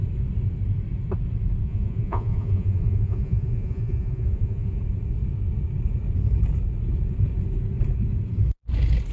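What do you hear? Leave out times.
Steady low rumble of a car driving through a road tunnel, heard from inside the cabin: engine and tyre noise.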